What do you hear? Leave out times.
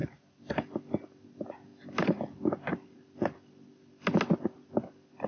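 Computer keyboard typing in short runs of keystrokes, mixed with mouse clicks, over a faint steady low hum.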